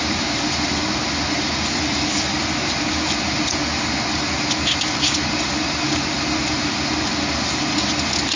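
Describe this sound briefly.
A steady low hum with a hiss over it, like a running fan or other appliance. A few brief soft paper crackles stand out from it as the pages of a small paper booklet are turned by hand.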